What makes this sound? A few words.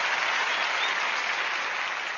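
applause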